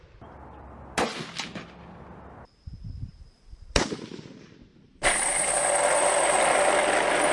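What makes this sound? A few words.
rifle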